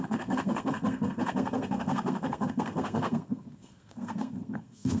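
Rapid scratching at the coating of a scratch-off lottery ticket, many quick strokes a second for about three and a half seconds. A few softer strokes follow, then two sharp taps near the end.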